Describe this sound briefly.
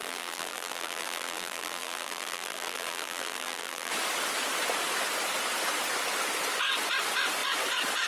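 Fast-flowing stream rushing steadily over rocks.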